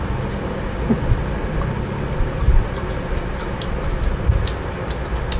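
Close-up eating sounds: irregular small clicks of chewing and lip smacks, and fingers picking at fried tilapia. Two soft low thumps come about two-thirds of the way through and near the end.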